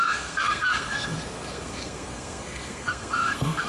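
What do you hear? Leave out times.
Crows cawing in three short runs of calls.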